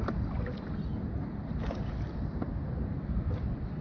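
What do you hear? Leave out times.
Fishing kayak moving across calm water: a steady low rumble of wind on the microphone and water along the hull, with a few light clicks and knocks from the boat.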